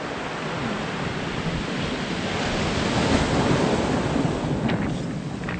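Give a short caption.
Surf breaking on the beach.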